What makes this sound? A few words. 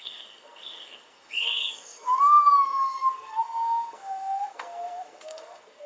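potoo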